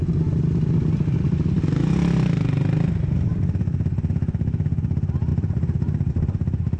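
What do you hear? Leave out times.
Yamaha YFZ quad engine running at idle.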